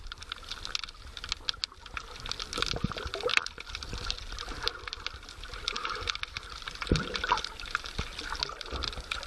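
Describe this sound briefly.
Underwater sound through a submerged camera: water bubbling and moving with many small clicks and crackles, from a dog diving and paddling close by.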